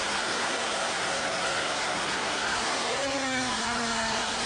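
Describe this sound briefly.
GE 750 hp Bo-Bo diesel-electric locomotive's engine running loudly as it comes close.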